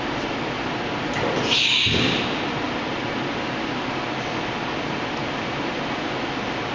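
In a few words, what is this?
sliding door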